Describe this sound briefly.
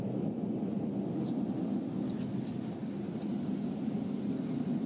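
Automatic car wash tunnel heard from inside the vehicle's cab: a loud, steady rumble of spinning brushes and water spray against the body, with a few sharp ticks and spatters now and then.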